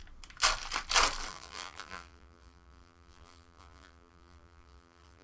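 Foil wrapper of a 2017-18 Panini Chronicles basketball pack being torn open and crinkled by hand. The loudest tearing starts about half a second in and lasts about a second and a half, then quieter rustling follows.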